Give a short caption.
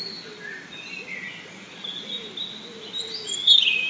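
Songbirds singing.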